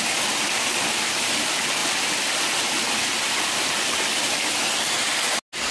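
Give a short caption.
Steady rushing noise of running water, with a few faint ticks.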